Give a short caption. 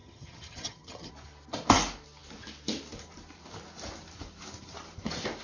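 Cardboard box being opened by hand: tape slit with a utility knife and the cardboard flaps pulled open, giving rustles and knocks.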